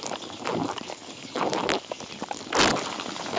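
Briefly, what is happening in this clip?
Water spraying inside a running Electrolux dishwasher, heard from inside the tub.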